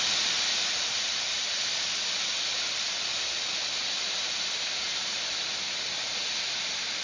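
Steam locomotive letting off steam: a loud, steady hiss that fades out near the end.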